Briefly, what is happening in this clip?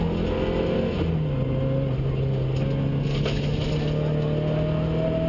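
Opel Ascona i2000 rally car's four-cylinder engine running hard under load, heard from inside the cabin.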